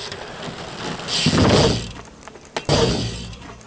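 BMX bike riding up a wooden kicker ramp and taking off into a backflip: a loud rush of tyre and ramp noise a little over a second in, then a sharp knock and a second rush of noise about a second later.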